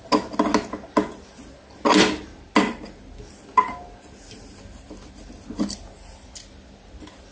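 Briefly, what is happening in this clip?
Scattered metal clicks and clinks of a small tool against the steel needle plate and screws of an industrial single-needle sewing machine.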